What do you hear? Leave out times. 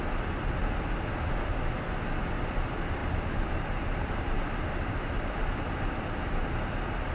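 A car driving, with a steady rumble of road and engine noise heard from inside the cabin.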